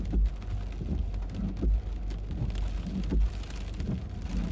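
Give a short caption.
Heavy rain falling steadily.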